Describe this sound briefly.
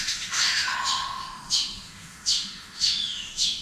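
Small birds chirping.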